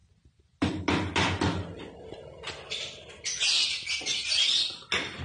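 Irregular knocks and clatters, several sharp ones about half a second in and again near the end, with a scratchier, higher-pitched stretch in the middle.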